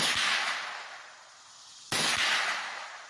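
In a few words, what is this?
rifle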